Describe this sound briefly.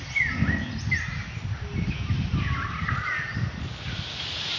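Several birds calling and chirping, with short repeated notes that dip and rise.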